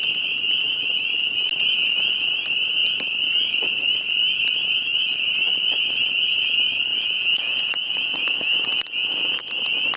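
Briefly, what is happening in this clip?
Chorus of many frogs calling at once: a dense, steady, high trilling.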